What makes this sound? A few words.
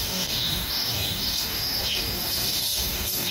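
bird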